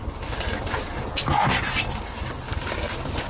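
Stainless steel skimmer scooping boiled noodle sheets out of a steel pot of broth, knocking against the pot with a sharp metal clink and a short ring about one and a half seconds in, plus a few lighter clicks and the slosh of the broth.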